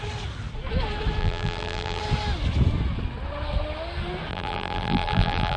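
Wltoys WL916 RC boat's brushless motor and propeller whining at a steady high pitch at speed. The whine dips briefly, drops away about halfway through, then rises in pitch and holds steady again near the end.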